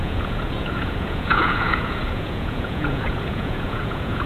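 Water splashing and sloshing as a cast net is pulled in through shallow water, over a steady low rumble; a louder splash comes about one and a half seconds in.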